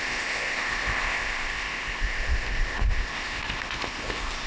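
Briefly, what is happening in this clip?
Whitewater rapids rushing and splashing around a kayak running down a rocky river gorge.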